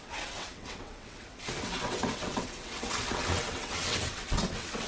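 Plastic wrapping and a cardboard box rustling and crinkling as a packed part is lifted out of the box. The rustling starts a little under two seconds in, after a quieter moment.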